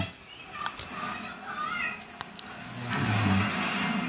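A sleeping old man snoring: a low, rattling snore fading out at the start and another breath-long snore about three seconds in. Between them comes a brief higher wavering sound.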